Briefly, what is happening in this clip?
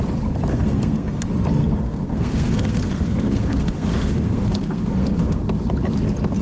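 Wind buffeting the microphone over water sloshing around a kayak, with a few light knocks.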